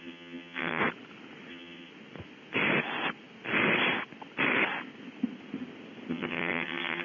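Barn owl owlets giving raspy, hissing begging calls in short separate bursts, about seven of them each under a second long, while being fed in the nest cavity. There is one sharp click near the end.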